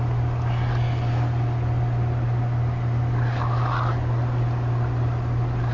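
A steady low mechanical hum, with a short burst of noise about three and a half seconds in.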